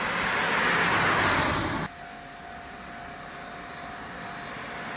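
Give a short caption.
A road vehicle passing out of view.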